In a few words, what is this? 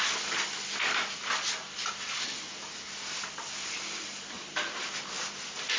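whiteboard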